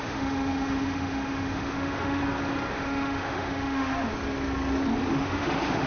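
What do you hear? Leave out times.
CAT 320B excavator's diesel engine running steadily under load as it digs soil and swings the full bucket over a dump truck.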